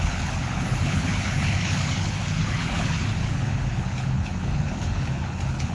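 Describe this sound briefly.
Taxi in motion heard from inside the cabin: steady engine and road noise, strongest in the low end, with no break or change.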